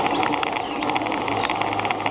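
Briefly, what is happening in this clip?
Small RC car driving on pavement: a steady hiss of its drivetrain and tyres, with a motor whine that rises and falls in pitch again and again as the throttle and speed change.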